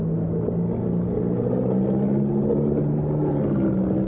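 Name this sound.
vehicle engine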